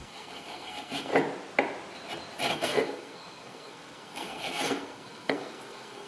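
Small hand plane taking thin shavings off the edge of a walnut block: about five or six short scraping strokes, some ending in a sharp click.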